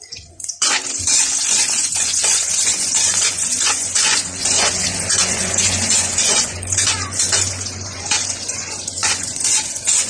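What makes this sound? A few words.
frying garlic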